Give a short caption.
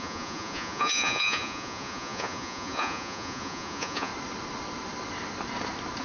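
Steel ball joint press parts, the heavy C-frame and its adapter cups, clanking and clinking against each other as they are handled and fitted together.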